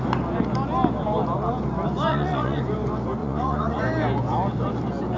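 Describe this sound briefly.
Players' distant voices calling and shouting across a soccer field, over a steady low hum.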